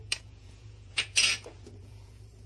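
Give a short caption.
Crushed garlic tipped into hot oil in a nonstick pan and stirred with a wooden spatula, which knocks and scrapes against the pan again and again.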